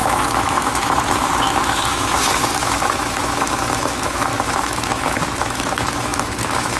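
Beaten egg frying in a pan: a steady sizzle with small crackles.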